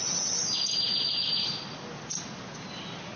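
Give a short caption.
Birdsong laid as a background track.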